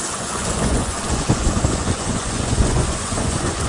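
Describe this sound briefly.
Mountain river water running: a steady rushing.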